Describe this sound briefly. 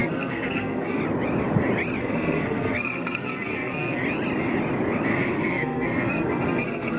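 A colony of burrowing parrots calling all at once: a dense, unbroken chatter of short, overlapping squawks.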